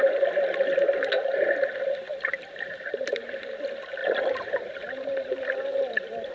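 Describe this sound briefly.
Muffled underwater sound from a camera held under shallow sea water: a steady dull wash of moving water with scattered faint clicks and indistinct, muffled voices from above the surface.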